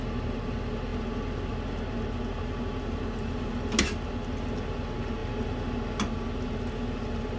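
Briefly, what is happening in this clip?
Chicken soup boiling in a stainless steel stockpot on a gas stove: a steady bubbling hiss over a low hum.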